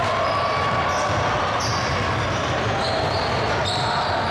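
A basketball bouncing on a gym floor, with indistinct voices in the background.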